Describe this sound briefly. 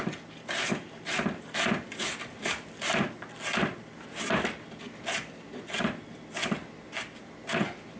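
Chef's knife dicing an onion on a bamboo cutting board.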